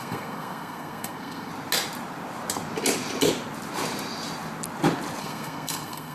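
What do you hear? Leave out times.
A manual wheelchair being manoeuvred: faint, scattered clicks and knocks.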